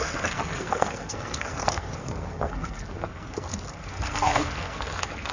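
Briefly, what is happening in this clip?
Water splashing and lapping against a boat's hull as a sailfish is held thrashing at the side, with small scattered splashes and drips, over a low steady rumble.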